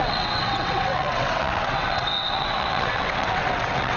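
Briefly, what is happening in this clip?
Din of a large indoor hall with several volleyball matches in play: many voices and shouts, balls being struck and bouncing on the courts, and repeated short high whistle blasts from referees on nearby courts.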